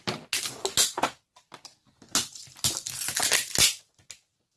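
Thin clear plastic mould sheeting crackling and tearing as it is ripped off a cured epoxy resin cube, in irregular bursts with two sharp snaps, about a second in and just before the fourth second. The plastic is bonded to the resin and has to be torn away.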